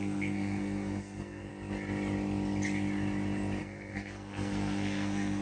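Hot-air heat gun running: a steady motor hum with a hiss of blowing air, heating a phone's display panel to loosen its adhesive.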